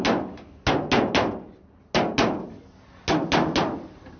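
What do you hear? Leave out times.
Hammer blows on a car's sheet-metal body panel, struck in quick runs of three or four with short pauses between runs. Each blow clangs and rings briefly, as in panel beating to work out body damage.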